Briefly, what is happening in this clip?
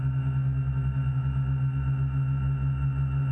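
Quadcopter's electric motors and propellers running steadily, heard close up from the camera mounted on the craft.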